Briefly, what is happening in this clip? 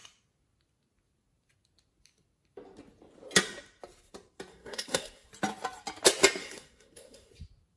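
Small plastic clay piping tubes handled close to the microphone.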